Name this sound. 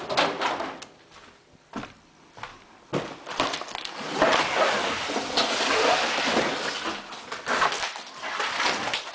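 drywall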